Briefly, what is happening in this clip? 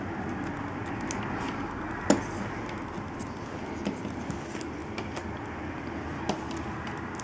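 Paper and card stock being handled on a tabletop.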